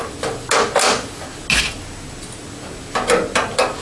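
Sharp clicks and knocks of T5 fluorescent tubes being fitted into their sockets in a sheet-metal fixture housing. There are several clicks in the first second, one about halfway, and a quick run of three near the end.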